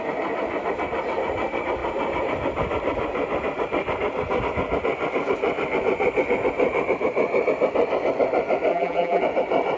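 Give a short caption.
Large-scale model trains (Bachmann narrow-gauge C-19 and K-27 steam locomotives with their cars) running on garden-railway track.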